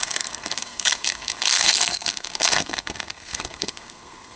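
Foil wrapper of a Fleer hockey card pack being torn open and crinkled as the cards are pulled out: a run of crackling rustles, loudest about two seconds in, dying away near the end.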